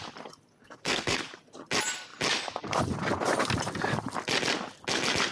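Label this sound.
rifle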